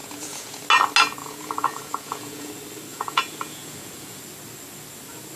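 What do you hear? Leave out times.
A white serving dish knocking and clinking against a steel karai and a ceramic platter as chopped leaves are emptied out and the dish is set down.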